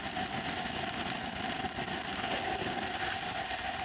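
A steady mechanical hum and hiss with one constant mid-pitched tone.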